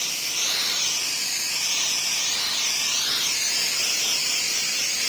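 Pressure washer wand spraying a high-pressure jet of water across a concrete sidewalk to blow it clear: a steady, loud hiss whose pitch wavers up and down as the spray sweeps over the surface.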